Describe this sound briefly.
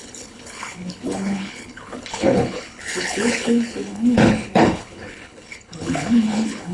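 Dishes and cutlery clattering and clinking in a kitchen sink as they are washed by hand, with a splash of running water now and then.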